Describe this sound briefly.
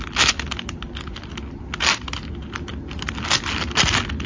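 Plastic layers of an X-Man Shadow V1 M 6x6x6 speedcube being turned rapidly in a speedsolve.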